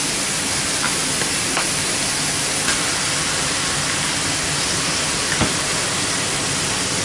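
Minced meat and onions sizzling steadily as they fry in a stainless steel pan, with a few faint clicks.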